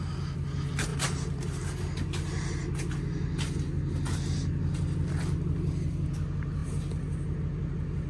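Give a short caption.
Steady low hum of an idling engine, with scattered short scuffs and clicks of footsteps as the camera is walked along.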